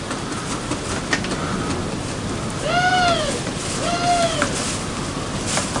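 A cat meowing twice in quick succession, each meow rising then falling in pitch, over scattered faint clicks and taps.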